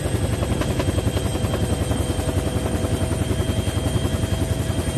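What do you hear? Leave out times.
Helicopter running steadily, heard from on board: a dense rotor and engine noise with a steady whine over a low rumble.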